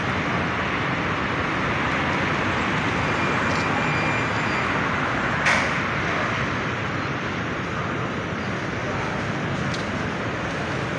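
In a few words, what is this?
ambient noise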